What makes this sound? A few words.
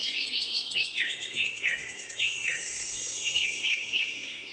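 bird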